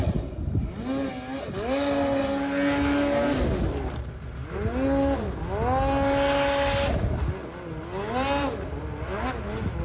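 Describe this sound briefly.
Snowmobile engine revving hard.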